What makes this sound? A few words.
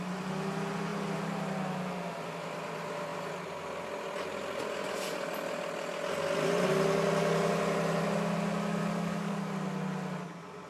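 diesel engine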